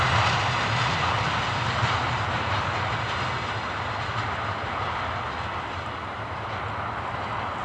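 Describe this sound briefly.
A long loaded container train's freight wagons rolling away on the rails as the last car passes, their wheel and rail noise fading steadily.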